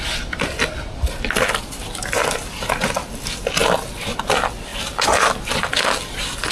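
Footsteps crunching on a snow-covered trail: an uneven run of short crunches, a few a second, with the odd sharper click.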